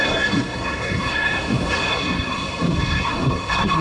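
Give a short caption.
Steam locomotive No. 40, a Baldwin 2-6-2, drifting in at low speed with its exhaust beating and its open cylinder cocks hissing. The hiss grows louder as it nears, over a steady high ringing tone.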